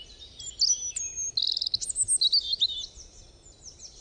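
Birdsong: a run of high chirps and whistles with a fast trill in the middle, fading out near the end.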